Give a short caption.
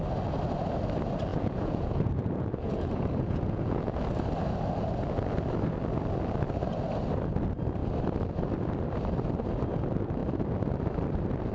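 Steady rushing of airflow over the microphone of a camera riding on an RC sailplane in flight.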